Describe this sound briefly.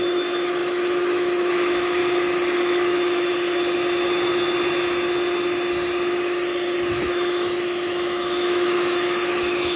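An electric motor appliance running without a break: a steady hum at one pitch over a rushing whir.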